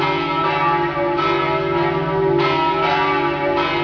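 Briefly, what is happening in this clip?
The bells of the Campanile di San Marco pealing together, with a continuous run of overlapping strikes and their ringing tones.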